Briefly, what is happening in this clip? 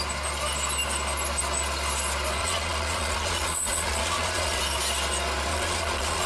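Mini bulldozer engine running steadily under work, a constant low hum with machinery noise over it.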